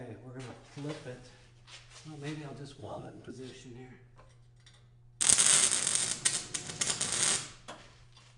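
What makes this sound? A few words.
welder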